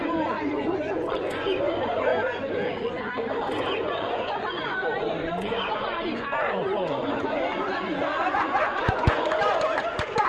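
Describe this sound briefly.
Chatter of several people talking at once, overlapping voices at a steady level.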